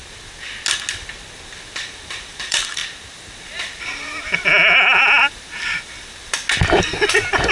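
Two sharp paintball marker shots about two seconds apart, then a voice calling out for about a second. Near the end comes a flurry of knocks and rustling, opening with a heavy thump, as the player drops down behind the wooden barricade.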